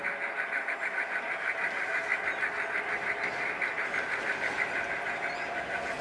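1:29-scale model SD40-2 diesel locomotive running toward the camera, giving a steady diesel-engine sound with an even, rhythmic pulse.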